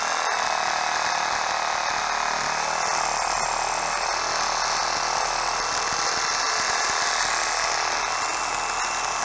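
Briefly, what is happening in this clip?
Ryobi compact one-handed cordless reciprocating saw cutting steadily through a limb about 3 inches thick with a pruning blade, run under heavy pressure. Its motor keeps going without bogging down.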